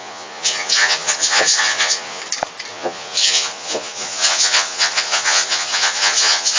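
Crinkling plastic sheeting: quick, irregular crackles and clicks that start about half a second in and grow denser toward the end.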